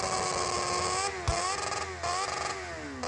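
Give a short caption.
Motorcycle engine held at high revs during a burnout, with the rear tyre spinning and hissing.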